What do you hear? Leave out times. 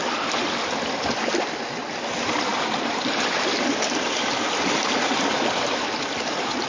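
Small sea waves washing steadily against a rocky shore, with a few sharp clicks and knocks.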